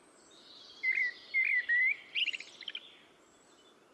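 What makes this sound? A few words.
bird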